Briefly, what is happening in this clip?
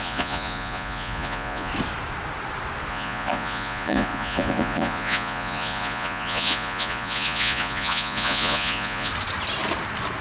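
Scattered knocks, clicks and rustles of bricks being set into a cardboard box and the box being handled.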